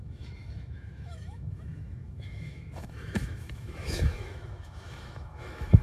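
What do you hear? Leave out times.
A few thumps and knocks against a low steady background.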